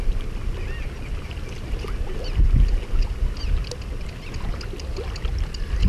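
Wind rumbling across the microphone, with water lapping at a kayak's hull and a couple of low thumps about two and a half and five and a half seconds in.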